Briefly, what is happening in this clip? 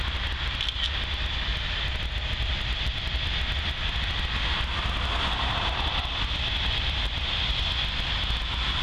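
A Norfolk Southern diesel freight locomotive passing at close range.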